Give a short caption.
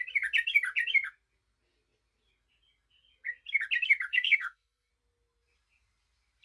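Yellow-vented bulbul singing.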